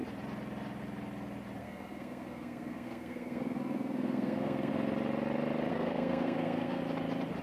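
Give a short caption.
Motorcycle engine running under way, with wind noise.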